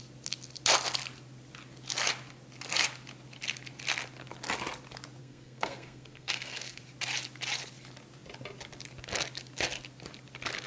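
Foil wrapper of a block of cream cheese crinkling and tearing as it is peeled open and handled, in a string of irregular crackles and rustles, over a faint steady low hum.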